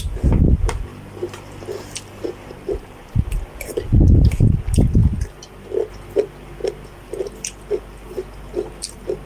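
Close-miked chewing of boiled chicken and cabbage, with heavier mouthfuls near the start and around three and a half to four and a half seconds in, then steady chewing at about two chews a second.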